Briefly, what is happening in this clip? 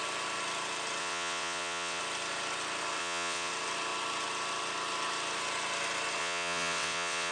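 An engine running steadily, its hum holding one unchanging pitch.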